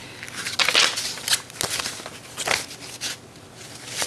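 Paper banknotes being handled and shuffled: a few short rustles and flicks of bills, the loudest about a second in.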